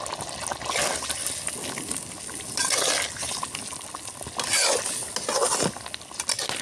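A spatula stirring curry in a metal pot, in several separate scraping strokes, with one sharp click near the end.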